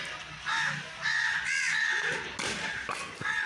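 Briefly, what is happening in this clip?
Crows cawing several times.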